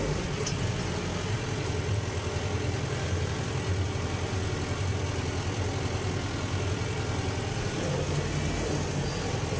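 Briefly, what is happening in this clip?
Mahindra Novo 755 DI tractor's 3800 cc four-cylinder diesel engine running steadily at about 1500 RPM while pulling a cultivator through the soil. It is pulled down about 150 RPM by the load of the trash-covered ground.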